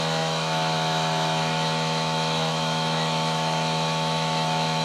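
A steady, unchanging electrical hum with many evenly spaced overtones.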